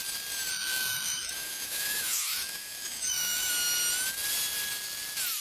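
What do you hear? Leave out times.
Scattered light clicks and knocks.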